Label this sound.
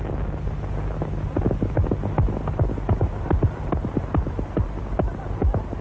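hooves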